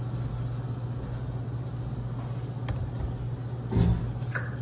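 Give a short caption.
Table-top handling sounds as a plastic lemon juice squeeze bottle is used and set down.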